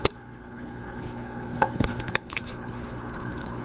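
Steady hum of running aquarium equipment, with a few sharp clicks and knocks: one about a quarter-second in and a quick cluster around the middle.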